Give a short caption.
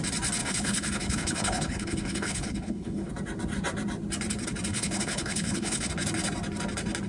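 Thin marker scribbling on paper, faint and rapid back-and-forth strokes filling in a shape with black ink.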